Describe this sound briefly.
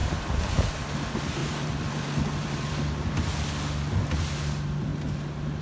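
Wind buffeting the microphone over the rush of water and waves on open water.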